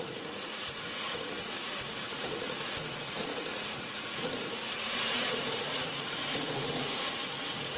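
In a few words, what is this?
hand mixer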